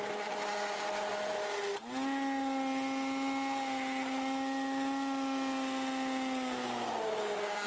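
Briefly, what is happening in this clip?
Electric blender running at speed while pureeing the cooked cauliflower soup, a steady motor whine.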